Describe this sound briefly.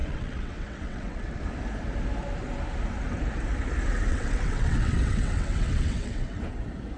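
Road traffic: cars and a small van driving past on a town street, engines running and tyres hissing on the road.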